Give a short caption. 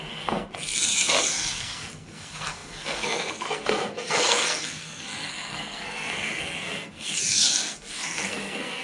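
A thin razor blade scraping along the painted Royalex hull of a canoe in repeated, irregular strokes, each with a high, scratchy edge. It is taking off the high spots and old, mismatched paint, which comes away easily.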